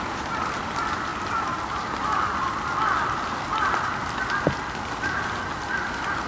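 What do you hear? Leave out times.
A flock of birds calling without a break, many short calls overlapping.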